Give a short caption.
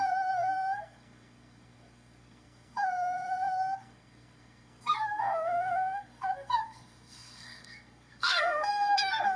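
Chihuahua whining and howling in high-pitched, drawn-out calls.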